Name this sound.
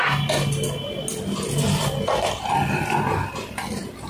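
dishes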